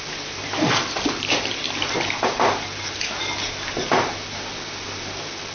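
Beagle licking a plate on the floor, the plate knocking against the floor a few times, the sharpest about two seconds in.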